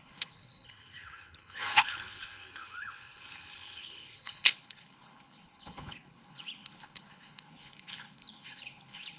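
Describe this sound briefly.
Water sloshing and lapping around a kayak, with scattered sharp knocks and clicks of fishing gear being handled on the hull.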